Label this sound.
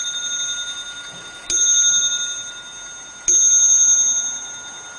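wall clock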